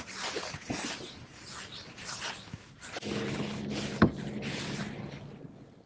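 A hooked bass thrashing and splashing at the water's surface beside the boat as it is landed, in short irregular bursts. A steady low hum joins for about two seconds in the middle, with one sharp click about four seconds in.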